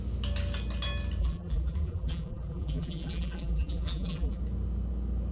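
Cooked mussels being scraped out of a metal frying pan into a bowl with a utensil: shells clinking and metal scraping on the pan, with a busy cluster of clinks a second or so in and more near the end. A steady low hum runs underneath.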